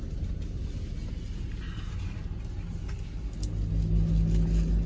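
Airbus A320neo engines running, heard from inside the cabin as a steady low rumble. It grows louder about three and a half seconds in, with a steady low hum on top.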